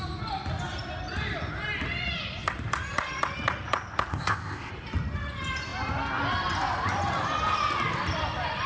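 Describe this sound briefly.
Spectators chattering in a gym while a basketball is dribbled on the hardwood court.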